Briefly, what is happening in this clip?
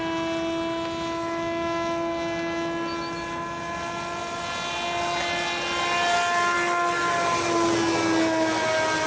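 Model gyrocopter's motor and propeller flying overhead.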